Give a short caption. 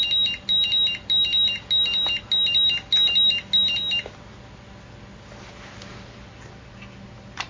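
Beeper of an iMAX B6 LiPo balance charger. Short single beeps sound as its buttons are pressed, with one double beep.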